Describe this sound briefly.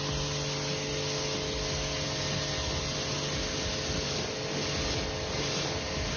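Aimex D7 1800-watt electric pressure washer running with the trigger held: a steady hiss of the water jet hitting the motorcycle's engine and exhaust, over a steady hum.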